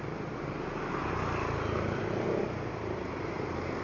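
Steady wind and road rumble from a bike ride along a street, with motor traffic around; it grows a little louder in the middle.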